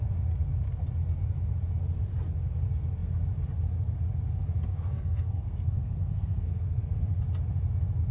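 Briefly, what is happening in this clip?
Steady low rumble of an intercity passenger train running at speed, heard from inside the carriage, with a faint steady hum above it.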